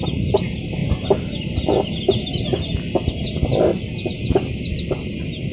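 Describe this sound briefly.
A chicken's chick peeping in rapid high chirps, with lower clucking, over a steady drone of insects.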